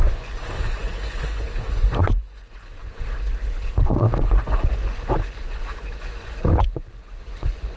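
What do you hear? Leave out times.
Water rushing and splashing along the hulls of a Hobie Tandem Island trimaran sailing fast, with wind buffeting the microphone.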